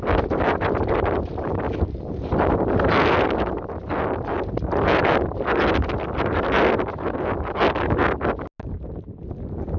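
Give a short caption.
Gusty wind buffeting the microphone on an exposed hilltop.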